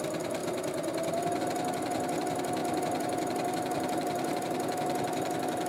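Electric sewing machine running steadily while zigzag stitching, its motor whine under a rapid, even clatter of needle strokes. The whine rises slightly about a second in as the machine speeds up a little.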